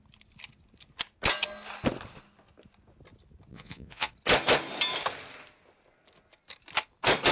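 Gunfire at steel targets, each shot followed by the clang and ring of the steel: two single rifle shots about a second and a half and one and a half seconds in, then a double-barrel shotgun fired in two quick pairs, about four and six and a half seconds in.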